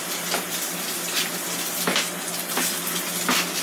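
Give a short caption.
Irregular light knocks and clicks of a pan and kitchen utensils being picked up and handled, over a steady low hum.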